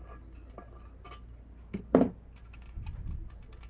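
Tools, wire and a tin can being handled on a plastic tarp: light clinks and clicks, with a loud double knock about two seconds in.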